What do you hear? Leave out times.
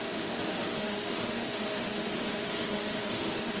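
Wasino Meister V3 CNC surface grinder slot grinding a punch with a dressable ceramic wheel: a steady, loud hiss of coolant flowing over the spinning wheel and workpiece, with a faint steady machine hum underneath.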